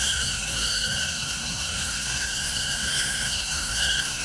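Small 2-inch FPV quadcopter in flight, its brushless motors and propellers giving a high steady whine. The pitch wavers with throttle and dips briefly about a second in and again near the end.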